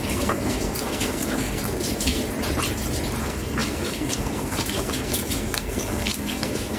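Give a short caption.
Close-up eating sounds: wet chewing and mouth clicks, with a metal spoon scraping and tapping in a disposable bowl. A steady low hiss runs underneath.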